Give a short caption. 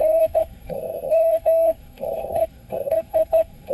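Morse code tones from a Yaesu FT-817D ham transceiver: a received station's dots and dashes over a band of hiss, heard through its narrow CW filter.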